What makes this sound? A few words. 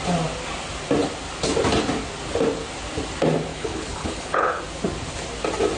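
spoon and pot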